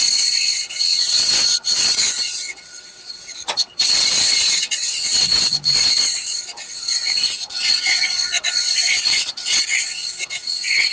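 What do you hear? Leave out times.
Epson LQ-2190 24-pin dot-matrix printer printing a test page: the print head rasps as it sweeps back and forth across the paper, with a few brief pauses between passes. The printer is working normally again.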